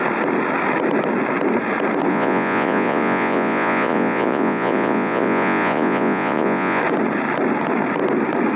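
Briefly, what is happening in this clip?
Fireworks going off without a pause: a dense, continuous crackle of many small sharp pops over a steady rush of noise.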